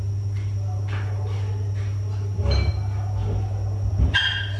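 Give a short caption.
A steady low hum at an even level.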